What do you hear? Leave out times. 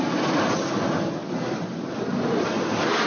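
Car-wash water spray pelting the car's windshield and body, heard from inside the cabin as a steady rushing hiss.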